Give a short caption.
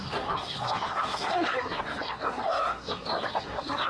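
A flock of domestic chickens clucking, many birds calling over one another.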